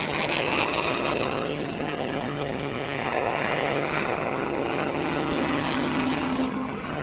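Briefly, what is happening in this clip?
Boeing F/A-18 Hornet's twin General Electric turbofan jet engines running at full afterburner thrust through the takeoff run and climb-out.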